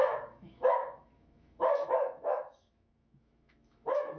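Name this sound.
dog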